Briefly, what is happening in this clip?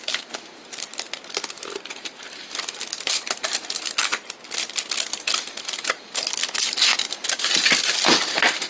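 Chocolate bar wrapper being opened by hand, with irregular crinkling and tearing that comes and goes and a quieter spell in between.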